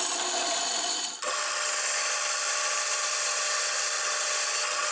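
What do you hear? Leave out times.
Vertical band saw running and cutting through a hardwood block, which the owner thinks is walnut.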